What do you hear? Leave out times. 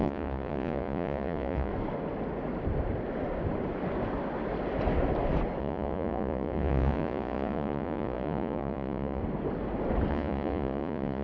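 River current running over a stony bank, a steady wash of moving water.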